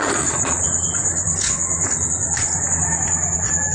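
Crickets trilling steadily in a high, finely pulsing band, with a faint rooster crow in the middle and a few light knocks.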